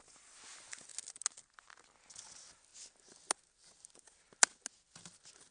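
Close handling noise from ice-fishing gear: rustling with several sharp clicks and taps, the loudest click a little before the end.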